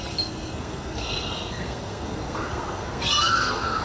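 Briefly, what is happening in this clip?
Birds chirping in scattered short bursts over low, steady outdoor background noise.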